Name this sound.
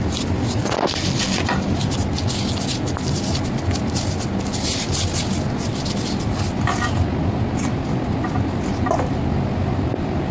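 spoon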